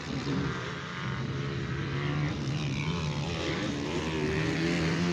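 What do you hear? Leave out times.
Motocross dirt bike engines racing around a dirt track, their pitch rising and falling over and over as riders open the throttle, shift and back off.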